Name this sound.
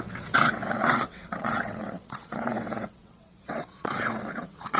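dog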